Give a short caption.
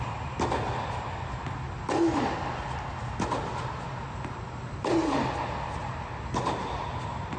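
Tennis racket striking balls in steady practice rally groundstrokes.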